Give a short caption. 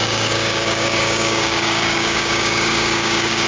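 Single-cylinder lawn mower engine running on gasoline vapor from a bubbler, drawn through a hose into the air intake instead of through a carburetor.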